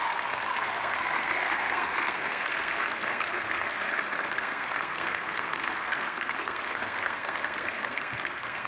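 Audience applauding in a concert hall, a dense steady clapping that slowly thins and fades near the end.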